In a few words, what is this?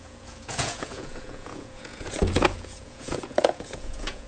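mailer envelope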